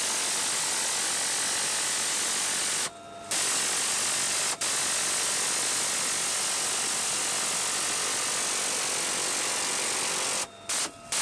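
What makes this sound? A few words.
machine gun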